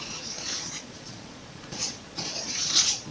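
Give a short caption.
Spatula stirring and scraping a thick egg-yolk and sugar cake batter in a plastic bowl.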